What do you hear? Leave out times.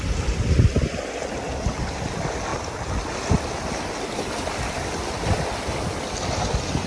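Wind buffeting the microphone over the rush of water past the hull of a Pearson Triton sailboat under sail.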